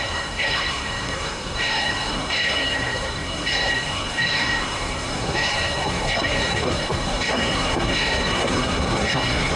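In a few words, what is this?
train bell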